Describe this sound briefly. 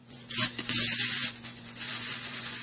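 Aerosol can of electrical contact cleaner spraying through its thin red extension straw into a seat belt buckle switch.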